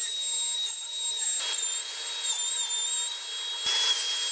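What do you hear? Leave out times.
Makita trim router running at speed while cutting into red oak: a steady high whine with a rushing hiss.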